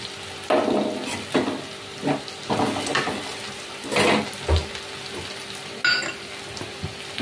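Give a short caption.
Okra frying in oil in a metal kadai, a steady sizzle.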